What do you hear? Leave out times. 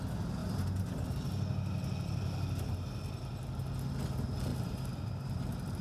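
Scania 164L 580 V8 diesel with an open, valved exhaust, heard from inside the cab while driving at city speed. Its deep engine note rises and falls with throttle and gear changes.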